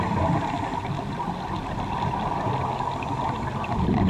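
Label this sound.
scuba bubbles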